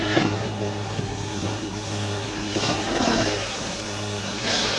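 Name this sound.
wind noise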